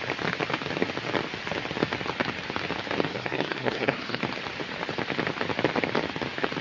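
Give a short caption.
Heavy rain falling steadily on flooded ground and puddles, a dense, even patter of countless drops.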